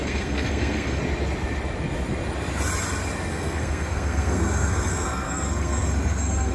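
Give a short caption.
Caltrain passenger train of gallery bilevel cars rolling along the platform, with its EMD F40PH diesel locomotive pushing at the rear: a steady low engine hum under the rumble of wheels on rail.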